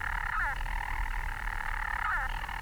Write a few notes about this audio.
Skokholm Island Bird Observatory ... storm petrel singing ..? birds nest in chambers in the dry stone walls ... they move up and down the spaces ... they also rotate while singing ... lots of thoughts that two males were singing in adjacent spaces ... open lavalier mics clipped to sandwich box ... on a bag close to wall ...